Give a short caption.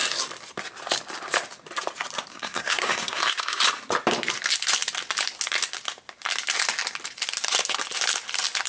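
Foil blind bag being torn open and crinkled by hand: a dense run of sharp crackling rustles, with a couple of short pauses.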